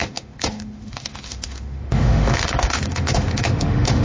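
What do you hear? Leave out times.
Brittle objects cracking and crunching as they are crushed, with a low rumble underneath. It comes in two bouts of rapid sharp cracks.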